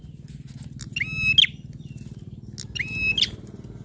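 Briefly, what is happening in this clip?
A caged prenjak songbird calling continuously.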